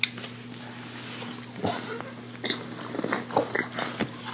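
A toddler eating small crackers straight off a leather couch with his mouth, no hands: a run of short, irregular smacking and snuffling mouth noises close to the microphone, with a sharp click just after the start.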